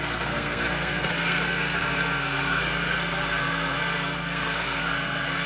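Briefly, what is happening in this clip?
Engine of a walk-behind rotary tiller running steadily as its tines churn dry soil.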